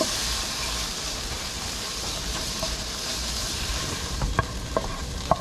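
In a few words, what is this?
frying pan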